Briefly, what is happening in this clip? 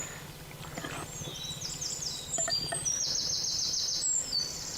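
Birds singing outdoors.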